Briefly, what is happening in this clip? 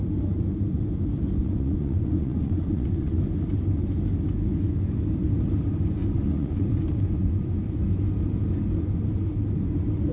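Steady cabin noise of an Airbus A320 in flight, heard from a window seat: an even low rumble of the engines and the air rushing past the fuselage.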